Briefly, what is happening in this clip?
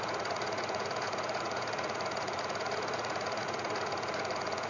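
Super 8 cine projector running, its film-advance mechanism making a steady rapid clatter that does not change as the picture changes.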